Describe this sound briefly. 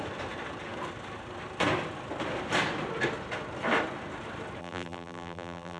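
Circus wagons towed by a small tractor along flatcars and down a steel loading ramp, their wheels and frames clanking and banging on the metal.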